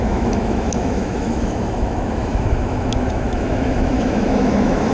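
Steady rumble of road traffic with a faint continuous engine hum, and two brief sharp clicks about a second and about three seconds in.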